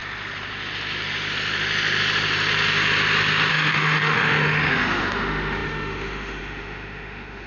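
A passing engine vehicle that grows steadily louder to a peak about halfway through and then fades away.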